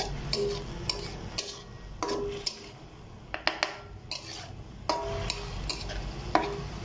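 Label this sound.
spatula stirring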